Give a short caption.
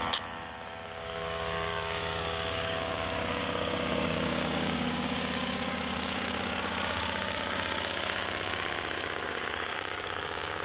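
Paramotor engine and propeller droning steadily as the powered paraglider flies overhead.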